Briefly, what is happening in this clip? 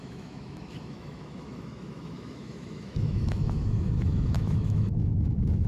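Steady outdoor rumble on an airport apron.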